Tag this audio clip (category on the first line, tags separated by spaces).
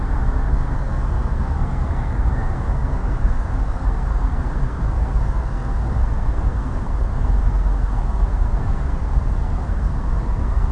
Soundscapes > Nature
meadow nature phenological-recording alice-holt-forest natural-soundscape field-recording raspberry-pi soundscape